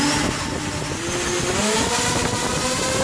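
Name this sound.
brushless motor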